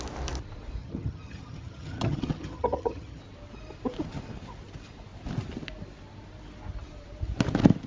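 Chickens clucking in short scattered calls, with a sudden loud burst near the end as two birds scuffle with flapping wings.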